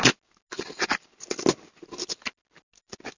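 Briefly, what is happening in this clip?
Hands handling a salted carp while tying kitchen twine around it: faint, irregular soft clicks, rustles and scrapes of twine and fish on a plastic cutting board.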